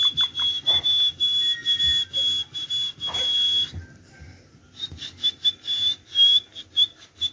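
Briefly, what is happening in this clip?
Ring-necked parakeet giving a long, high, shrill whistle that is broken into short pieces.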